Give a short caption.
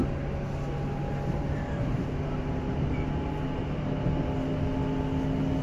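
Running sound inside a Tobu 10030 series electric train as it accelerates: the traction motor and gear whine climbs steadily in pitch over the rumble of wheels on rail.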